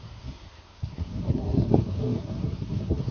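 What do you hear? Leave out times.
Wind buffeting the microphone in irregular gusts.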